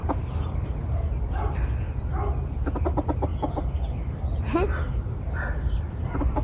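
Chicken clucking softly: a quick run of short clucks about two and a half seconds in and a few more single clucks later, over a steady low rumble.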